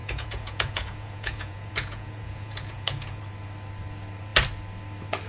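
Computer keyboard being typed on slowly: scattered single key clicks, with one louder keystroke about four seconds in, over a faint steady low hum.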